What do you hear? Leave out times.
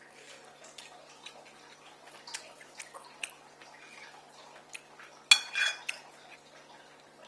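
Close-up eating sounds: chewing and wet mouth clicks as spoonfuls of fried rice are eaten. There are scattered sharp clinks of the spoon.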